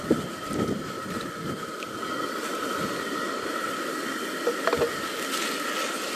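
Tinned tomatoes being tipped and scraped from a can into a frying pan on a camp stove: a few light knocks and scrapes over a steady hiss and a faint, steady high whine.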